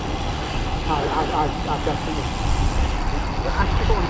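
Steady wind rumble on the microphone while riding, with faint voices talking in the background.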